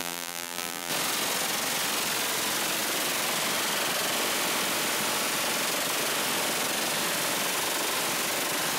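American 180 submachine gun firing full-auto in one long unbroken burst at about 1,400 rounds a minute, running through its 250-round pan magazine. The fire starts abruptly and holds an even level without a pause.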